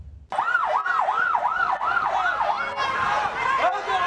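Police van siren wailing in a fast up-and-down sweep, about two and a half cycles a second. From about three seconds in, a crowd's shouting voices join it.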